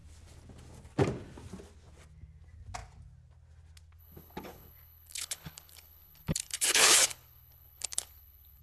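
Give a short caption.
Handling noises of a framed photograph: scattered clicks, knocks and rustles.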